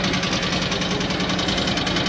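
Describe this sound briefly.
Custom big-wheel bagger motorcycle's V-twin engine idling, loud and steady with a fast, even pulsing.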